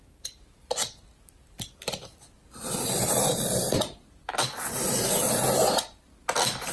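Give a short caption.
Utility knife blade drawn along a steel ruler, cutting through sanded pastel paper and foam core board. A few light clicks come first as the ruler and blade are set.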